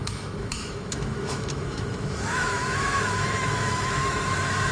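Hand hammer striking a red-hot rivet in a heading tool on a power hammer's bottom die: two sharp ringing metal blows in the first second, then a few lighter taps. From about halfway a steady high whine holds for a couple of seconds over a constant low machine hum.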